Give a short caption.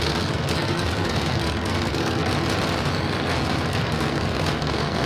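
Raptor rocket engines of a Starship prototype firing during a test-flight ascent: a steady, even rushing noise with a deep rumble underneath.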